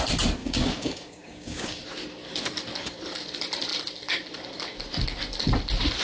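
Dogs' toenails clicking irregularly on a hardwood floor as they shift about, with the sharpest click about four seconds in and a few dull low thumps in the last second or so.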